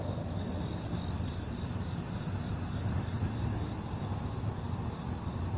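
Crickets chirping faintly in a steady night chorus, over a low, steady rumble. The tail of a louder passing sound dies away in the first moment.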